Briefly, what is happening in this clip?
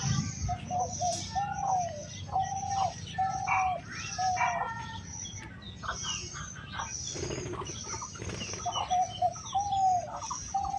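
Birds calling.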